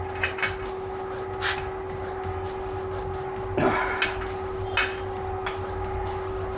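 Hand tools clinking on a bolt as it is tightened on a motorcycle swingarm: a few separate sharp metal clicks from a spanner and Allen key, over a steady background hum.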